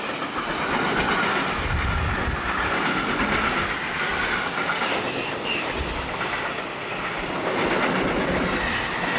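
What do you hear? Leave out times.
DB Class 152 electric locomotive and its freight train of tank wagons passing through.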